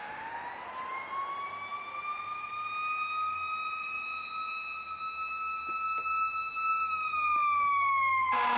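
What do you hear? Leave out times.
Fire rescue truck's siren wailing in slow falling-and-rising sweeps, getting steadily louder as the truck approaches.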